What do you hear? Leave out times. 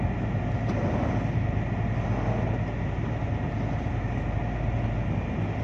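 A crew boat's engines running steadily as it holds alongside a boat landing, a constant low hum with a thin higher whine over it.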